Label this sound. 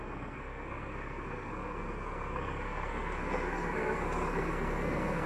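backhoe loader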